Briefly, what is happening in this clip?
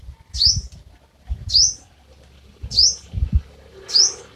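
A small bird chirping over and over.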